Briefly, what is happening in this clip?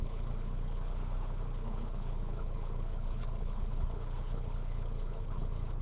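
Car engine idling steadily.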